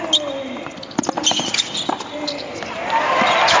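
Tennis rally: a ball struck back and forth with rackets, a sharp crack roughly every half second to second. About three seconds in, crowd cheering swells up as the point is won.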